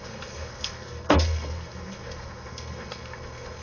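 A spoon clinking against a bowl and a pot of stew, with a few light clicks and one sharp, loud knock about a second in.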